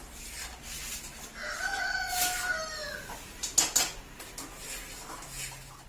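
A rooster crowing once: one drawn-out call of about a second and a half that falls in pitch at the end. Just after it come a couple of sharp clinks, a metal ladle knocking against the pot.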